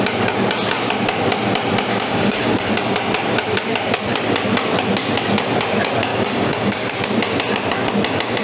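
Steel spatulas chopping fruit on the freezing pan of a roll ice cream (tawa ice cream) machine. It is a fast, even run of sharp metal-on-metal taps, about five or six a second, as banana and pineapple are crushed into the ice cream base.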